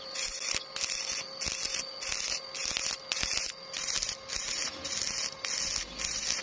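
Stick-welding arc crackling and sizzling as a flux-coated electrode lays a bead on galvanized steel pipe. The hiss swells and drops in even pulses, about two and a half times a second.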